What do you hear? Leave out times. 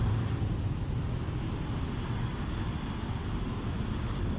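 A diesel truck engine idling steadily in an echoing service bay.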